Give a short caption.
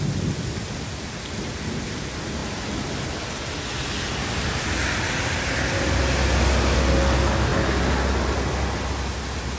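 Heavy rain falling steadily on trees and pavement, with rolls of thunder.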